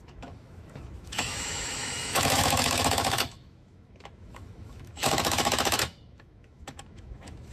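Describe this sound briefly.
Milwaukee cordless impact wrench tightening a wheel's lug nuts. It spins briefly.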